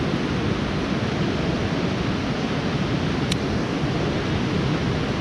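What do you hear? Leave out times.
Steady rush of creek water.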